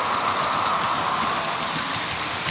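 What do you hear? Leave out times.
Model freight train running past on a curve of the layout, over the steady hubbub of a busy exhibition hall.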